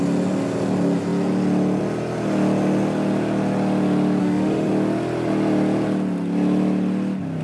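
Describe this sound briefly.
Ice-racing car's engine running hard under throttle, recorded on board. Its pitch rises and falls as it revs through the turns.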